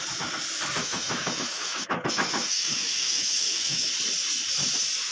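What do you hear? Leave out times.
Compressed-air paint spray gun spraying.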